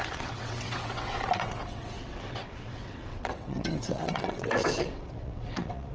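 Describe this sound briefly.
Scattered metal clinks, clicks and knocks of pressure-washing gear being handled and packed up, over a low steady hum.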